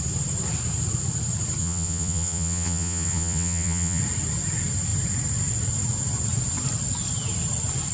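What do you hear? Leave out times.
Steady high-pitched insect drone over a constant low rumble.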